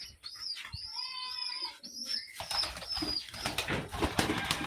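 Giribaz pigeons in a loft: a few short, high calls in the first two seconds or so, then wings flapping busily as a pigeon takes off and flies about.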